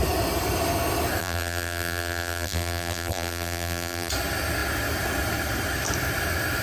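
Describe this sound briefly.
Vintage 1940s Preway P4521 camp stove burner burning with a steady rushing hiss, broken by occasional sharp metallic ticks.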